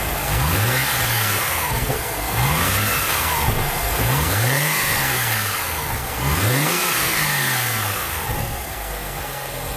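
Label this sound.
car engine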